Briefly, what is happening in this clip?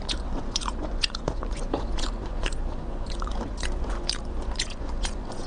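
Close-up eating of raw shrimp in chili sauce: wet bites and chewing, with shells being pulled apart and crunched, giving many small sharp clicks and crackles over a steady low hum.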